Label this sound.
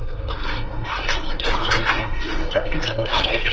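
water tap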